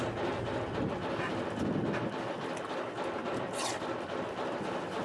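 Steady noise of a dive boat and the water sloshing around its stern as divers come up the ladder, with one brief sharp splash about four seconds in.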